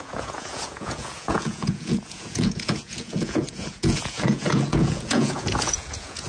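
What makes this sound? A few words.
car door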